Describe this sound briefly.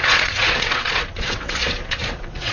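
Chickpeas being stirred and tossed by hand on a ceramic plate, rattling and scraping against the plate and each other in a continuous rustle of small clicks.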